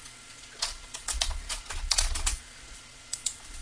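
Typing on a computer keyboard: a quick run of light key clicks through the middle, then two more clicks near the end.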